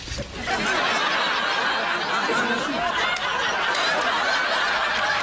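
Sitcom studio audience laughing. The crowd laugh swells about half a second in and carries on steadily.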